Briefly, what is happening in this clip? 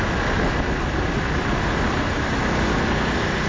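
Motorbike engine running steadily under way, with wind and road noise.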